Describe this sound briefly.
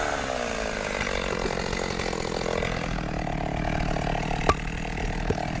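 Stihl chainsaw running at full throttle.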